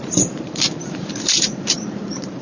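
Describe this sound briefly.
Thin split-wood slats clacking and knocking against one another as a bundle is gathered up and handled, in two clusters of sharp knocks.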